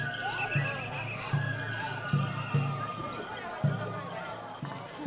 Walking from the covered shopping arcade into the festival and back again.
福岡県, 日本, 19 May 2018, ~12:00